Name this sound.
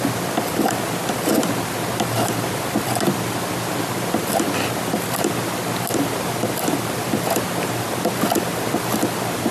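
soldering iron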